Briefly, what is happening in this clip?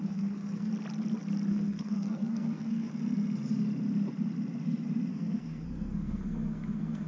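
River current running past a drift boat's hull and oar blades: a steady, low-pitched rush of water.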